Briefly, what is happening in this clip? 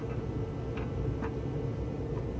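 Oil pan being wiggled up into place under the engine: light, irregular metal clicks and knocks, about a dozen, over a steady background hum.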